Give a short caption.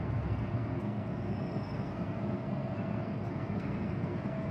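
MTR M-Train electric multiple unit rumbling into a station, heard from inside the carriage, with a thin steady tone through the rumble.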